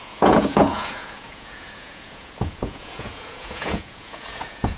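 Metal hand tools clanking and knocking: two sharp clanks about half a second in, then a few lighter single knocks, as a long socket bar is handled and fitted.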